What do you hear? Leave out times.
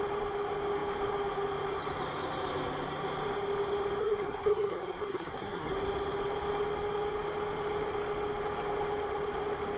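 Electric go-kart running at speed, heard from on board: a steady motor whine over tyre and rolling noise.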